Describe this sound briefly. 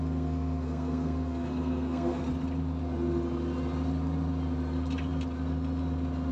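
Bobcat E45 mini excavator's diesel engine running steadily, heard from inside the cab while the boom and bucket are worked. One of its tones briefly swells several times, and there are a few light clicks.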